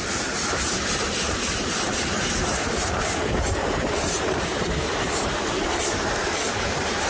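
Wind buffeting the microphone over the steady wash of ocean surf, with faint irregular ticks.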